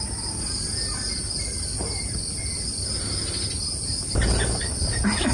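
Steady high-pitched chirring of insects. In the last two seconds a low rumble and several short rising and falling calls come in over it.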